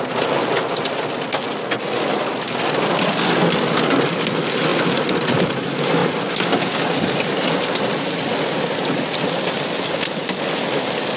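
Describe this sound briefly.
Hail and heavy rain pelting a pickup truck, heard from inside the cab: a steady hiss of downpour scattered with sharp, irregular clicks of hailstones striking the body and glass.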